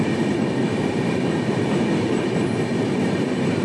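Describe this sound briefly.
Indian express passenger train running along the track, a loud, steady rumble of wheels on rails.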